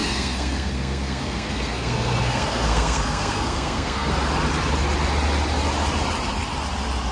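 Steady outdoor background noise: a low rumble under a broad hiss, with no distinct events.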